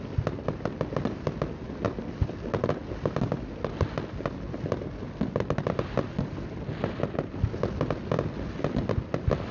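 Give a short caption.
Fireworks display: aerial shells bursting overhead in a continuous barrage, with many sharp bangs and crackles in quick succession and no letup.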